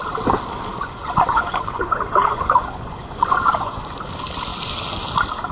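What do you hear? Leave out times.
Sea water sloshing and gurgling, heard with the camera underwater, with many scattered short clicks. A few louder swells of hiss come and go.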